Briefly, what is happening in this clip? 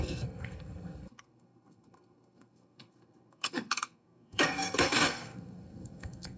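Kitchen handling sounds at a frying pan.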